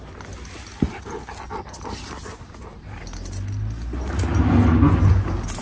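Two young Kangal dogs play-fighting, one mouthing the other's head. A low growling builds from about halfway through and is loudest near the end, with one sharp click about half a second in.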